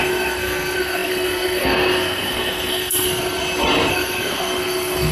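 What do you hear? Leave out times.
CNC router with two spindles and a boring unit running, a steady hum with a few held tones.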